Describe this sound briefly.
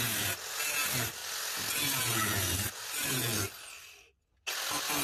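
Handheld power tool cutting into the truck cab's sheet metal, running in uneven surges.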